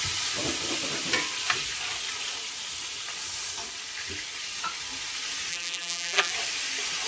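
Pieces of young groundhog meat sizzling steadily in hot grease in a skillet, with a few sharp clicks of a utensil against the pan as the pieces are turned.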